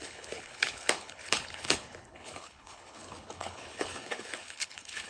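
Plastic bubble wrap crinkling and rustling as it is unwrapped by hand, with a few sharper crackles a half to one and a half seconds in and softer crinkling after.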